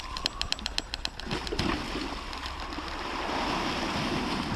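Fixed-spool fishing reel being wound in, with a rapid even clicking at about eight a second that stops about two seconds in. Waves then wash steadily against the sea wall below.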